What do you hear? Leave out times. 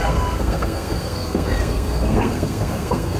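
Komatsu hydraulic excavator travelling on its steel crawler tracks, its diesel engine running steadily under irregular metallic squeaks and knocks from the track chains.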